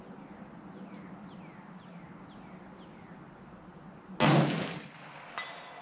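A single rifle shot from a Ruger American Go Wild in .300 Win Mag, a sharp loud crack with a tail that dies away over about half a second. About a second later comes a second, much fainter crack with a brief ring.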